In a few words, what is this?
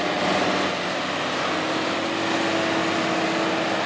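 tractor engine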